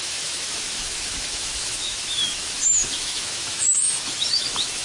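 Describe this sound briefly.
Steady hiss of rainfall, with a few bursts of short, high bird chirps scattered through it.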